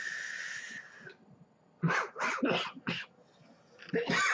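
A long hissing draw through an IGO W14 dripping atomizer for about a second and a half, then a man's coughing fit: four quick coughs about two seconds in and another burst of coughing near the end, from a harsh throat hit.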